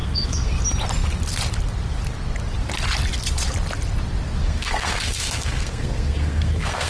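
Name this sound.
water splashing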